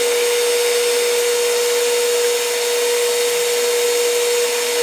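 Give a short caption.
Metal lathe running with a steady whine while a cutting tool feeds into a spinning brass bushing and throws off chips.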